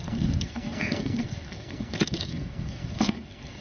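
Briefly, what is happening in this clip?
Rustling and handling noises as the camera is moved through the leafy branches of an apple tree.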